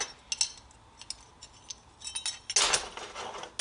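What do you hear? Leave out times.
Scattered light clinks and short scrapes of small hard objects being handled.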